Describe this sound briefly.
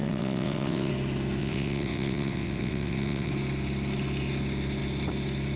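A Mitsubishi 4DR5 four-cylinder diesel inboard drives a flatboat at speed, running steadily under load with water rushing along the hull.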